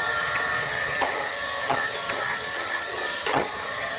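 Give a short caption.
Electric pet grooming clippers running with a steady buzz while a small dog is clipped. A few short sharp clicks stand out over the hum.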